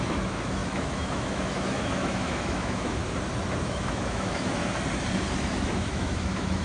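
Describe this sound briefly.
R62A subway cars running slowly past on elevated track.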